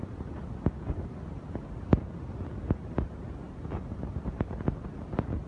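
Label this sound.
metal knocking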